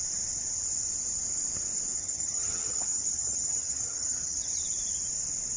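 A steady, high-pitched chorus of insects, one continuous shrill drone without a break.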